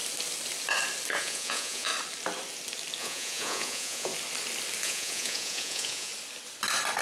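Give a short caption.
Chopped garlic sizzling as it sautés in hot oil in a frying pan, stirred with a spatula.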